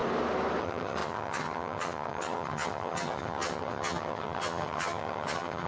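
Sharp regular ticking that starts about half a second in, about two and a half ticks a second, over a steady background hiss.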